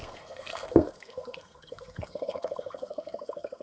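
Spring water pouring from a large plastic bottle into a stainless steel saucepan of sugar, splashing at first, with one sharp knock about a second in. In the second half the pour turns into a fast, even gurgle as air gulps back into the bottle.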